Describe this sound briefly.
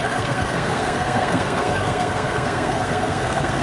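Tractor engine running with a PTO-driven muck spreader working, flinging manure.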